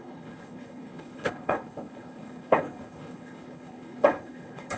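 Chrome snare drum stand being adjusted by hand: sharp metallic clicks and clanks from its clamps and basket arms, about five knocks spread over a few seconds, each with a short ring.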